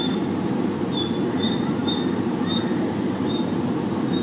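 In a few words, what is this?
chirping animal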